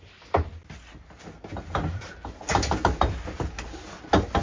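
Handling noise: a sharp knock about half a second in, then a run of small knocks, clicks and rustles of things being moved about, with another knock near the end.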